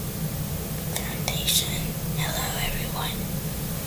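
A person whispering briefly, twice, over a steady low hum.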